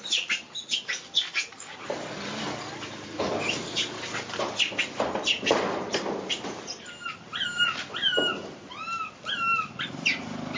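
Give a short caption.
Baby macaque crying: a long run of short, arching whimpering cries.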